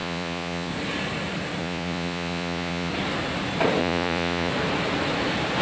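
Steady noise of a large factory workshop hall, a continuous even hum and hiss of machinery and ventilation. A short, loud hiss lasting about half a second comes near the end.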